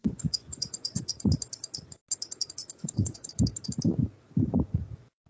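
Computer keyboard and mouse clicking: scattered separate clicks, with a fast run of light, high ticks over roughly the first four seconds.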